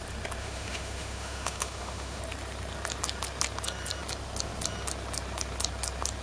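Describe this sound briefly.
Baby monkey grooming fur, picking through it with fingers and mouth.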